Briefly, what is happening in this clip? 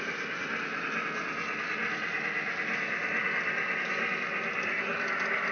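O gauge model trains running on the layout: a steady mix of electric motor whine and wheels rolling on metal track, with pitches that drift slowly.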